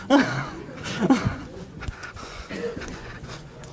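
Indistinct voices and brief chuckling from a lecture-hall audience, with a few light clicks and knocks of a handheld microphone being passed and handled.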